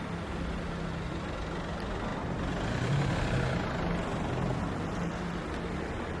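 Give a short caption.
Street traffic.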